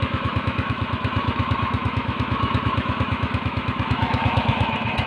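Small engine of an outrigger fishing boat running steadily with a fast, even putter, over a hiss of wind and water.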